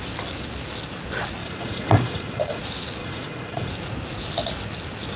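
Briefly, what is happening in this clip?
Computer mouse clicking a handful of times.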